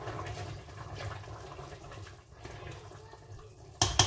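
Chicken gravy bubbling in a steel pot while a spoon stirs it, with faint scraping ticks. About four seconds in, a quick cluster of sharp metallic clinks as the steel lid is set back on the pot.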